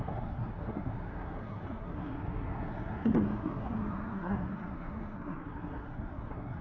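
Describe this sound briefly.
Road traffic crossing the highway bridge overhead: a steady rush of passing vehicles.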